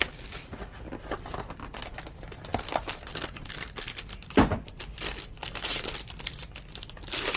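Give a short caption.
Foil wrapper on a Topps Tier One baseball card box crinkling and tearing as the box is unwrapped and opened by hand: an irregular run of crackles with a few sharper rips.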